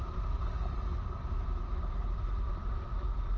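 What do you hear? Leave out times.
Motorcycle riding on a gravel road: its engine runs under heavy wind rumble on the microphone, with a steady high whine.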